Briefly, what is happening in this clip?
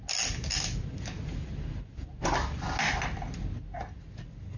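Hand socket ratchet clicking as the fork's triple-clamp pinch bolts are run down.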